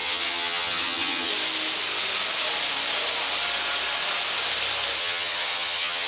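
A steady, even hissing rush with no breaks or strikes.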